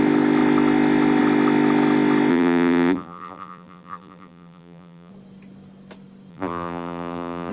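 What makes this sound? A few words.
coffee machine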